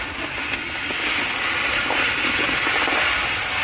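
Lawn insect-killer granules pouring from a bag into the plastic hopper of a broadcast spreader: a steady rushing hiss that builds a little over the first second.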